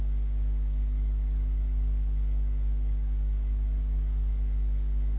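Steady electrical mains hum in the recording, a low buzz with a row of overtones above it that does not change.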